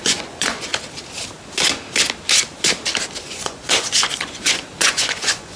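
A deck of tarot cards being shuffled by hand: a steady run of short, quiet card slaps and flicks, about three a second.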